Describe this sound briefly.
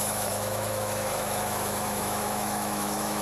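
Gasoline walk-behind rotary lawn mower running loud and steady while cutting grass, its single-cylinder engine holding one even speed.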